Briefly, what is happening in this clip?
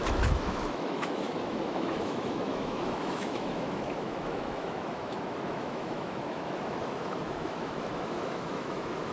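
Steady rushing of a shallow mountain stream flowing fast over boulders and riffles.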